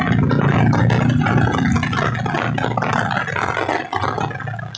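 A small engine running steadily at low revs, its hum fading after about three seconds, under rough rustling and knocking close to the microphone.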